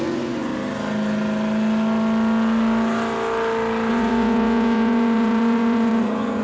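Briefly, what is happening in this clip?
Single-turbo small-block Chevy V8 of an S10 drag truck.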